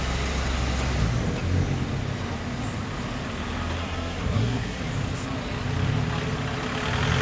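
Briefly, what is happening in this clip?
Car engines running at low speed as a line of cars, classic V8s among them, rolls slowly past one after another, a steady low engine sound that swells and fades as each car goes by.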